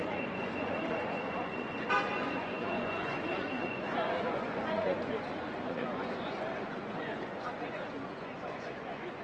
Great Victoria St, Belfast, UK - Great Victoria Street-Exit Strategies Summer 2021
Recording of people walking through with their luggage’s, either having left the bus station or heading towards it. There is a lot more traffic either from pedestrians or vehicles, the space is periodically emptied and filled with these instances of modes of travel.
Northern Ireland, United Kingdom, 28 August 2021, ~15:00